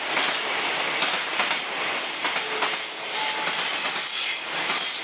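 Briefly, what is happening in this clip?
Container freight train hauled by an EF210 electric locomotive passing close by: a long, steady run of wheels clattering over rail joints, with brief high wheel squeals now and then.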